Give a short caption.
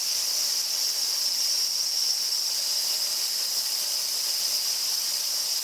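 CNC spindle and small end mill milling a pocket into a throat plate: a steady, high-pitched whine of cutting that holds level throughout.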